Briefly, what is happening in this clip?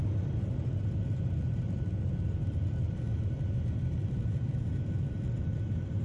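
Jet airliner's engines at takeoff thrust, heard inside the cabin: a loud, steady low rumble with a faint steady whine above it.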